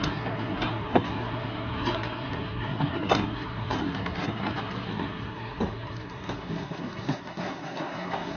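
A vehicle engine running steadily while a load of rocks tips out of a raised dump box into a trench, the stones clattering and knocking against one another.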